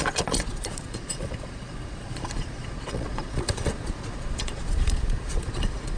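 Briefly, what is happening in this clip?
Plastic wiring connector and its metal mounting bracket handled by hand: scattered clicks, rattles and light knocks.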